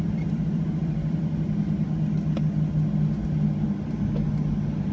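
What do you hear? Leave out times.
Boeing 737-400's CFM56 jet engines running at taxi power, heard from inside the passenger cabin as a steady low drone with a humming tone.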